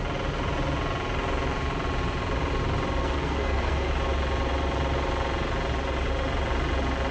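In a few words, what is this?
machinery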